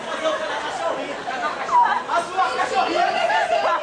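Several voices talking over one another, a busy chatter of speech.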